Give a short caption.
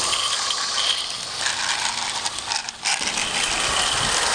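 16mm-scale live-steam garden railway locomotive and wagon running past close by: a steady hiss with wheels clicking and rattling over the track, and a few low thumps.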